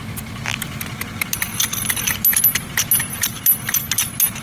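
Vehicle engine idling steadily, with an irregular run of sharp clicks and light metallic clinks through the last three seconds.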